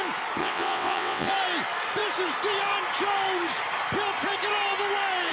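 TV broadcast announcer shouting excitedly in a high, raised voice during an interception return, over steady stadium crowd noise.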